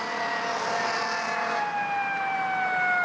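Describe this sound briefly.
Fire apparatus Q siren winding down in a long falling wail.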